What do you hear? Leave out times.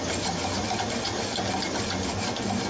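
Heavy-duty air-variable tuning capacitor being turned through its worm-drive gear: a steady run of small mechanical ticks and rubbing as the rotor plates swing.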